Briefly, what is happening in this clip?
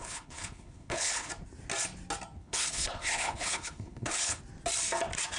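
Drywall knife scraping and stirring setting-type joint compound (hot mud) in a metal mud pan, mixing it up.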